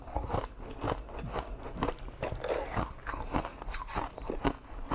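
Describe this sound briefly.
Refrozen freezer frost ice being bitten and chewed close to the microphone: a dense run of crisp crunches and crackles.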